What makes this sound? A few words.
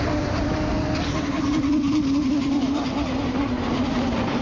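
motorcycle engine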